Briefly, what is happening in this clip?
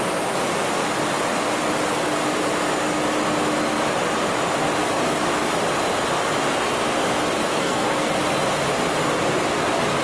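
Steady drone of running pressroom machinery.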